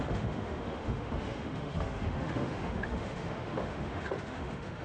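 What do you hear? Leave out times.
Narrow-gauge railway coaches rolling slowly past, their wheels clicking over the rail joints, with scattered clanks and a few brief, high wheel squeals over a steady rumble.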